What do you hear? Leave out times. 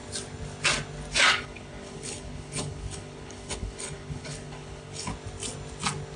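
Hands pressing and patting raw kibbeh dough flat on a plastic sheet: irregular soft pats and rubs against the plastic.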